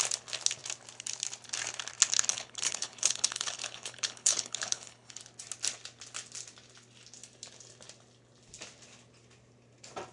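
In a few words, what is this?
plastic packaging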